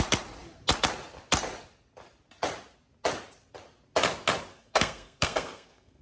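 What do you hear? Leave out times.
Pistol-caliber carbine fired in quick strings.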